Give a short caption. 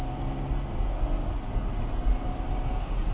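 Car driving, heard from inside the cabin through a windshield dash cam: a steady low road and engine rumble with faint regular ticking.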